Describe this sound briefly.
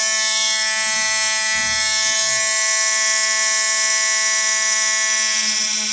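Pneumatic air scribe (air pen) buzzing steadily as its stylus chips stone matrix off a small ammonite nodule, the buzz swelling and easing as the tip bears on the stone.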